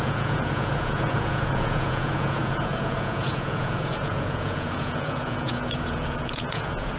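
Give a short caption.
Steady low engine hum and road noise inside the cab of a large vehicle driving slowly.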